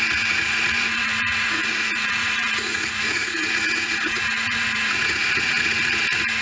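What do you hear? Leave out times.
A portable band saw running and cutting into the steel blade of an oscillating multi-tool, its sound changing as the blade bites.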